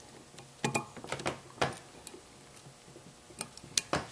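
Irregular sharp metallic clicks and taps of a screwdriver tip against the small steel parts of a Smith & Wesson Model 29-2 revolver frame, as the cylinder stop spring is pressed down onto its pin. The sharpest clicks come near the end.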